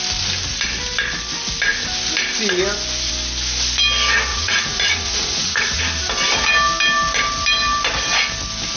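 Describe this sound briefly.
Sliced shallots, ginger, garlic and green chillies sizzling in hot coconut oil in a steel wok, stirred with a metal spoon that clicks and scrapes against the pan.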